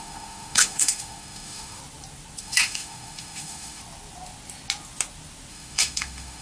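Sharp clicks of a plastic lipstick tube being handled as its snap-on cap is pulled off and the case turned: about six in all, two close together about half a second in and the last near the end.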